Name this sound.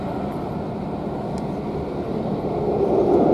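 train carriage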